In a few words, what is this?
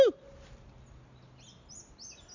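songbird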